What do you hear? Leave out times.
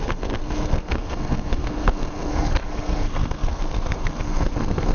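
Wind buffeting the microphone on a moving motorcycle, over the low rumble of the engine and road.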